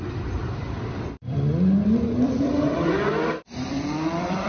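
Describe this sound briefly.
Supercar engines revving and accelerating hard, in about six short clips cut together, each a rising engine note that breaks off suddenly. Among them is a Lamborghini Aventador S's V12 pulling away.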